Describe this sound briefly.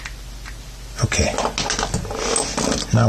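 Small sharp clicks of a screwdriver and a hard plastic battery-pack case being handled.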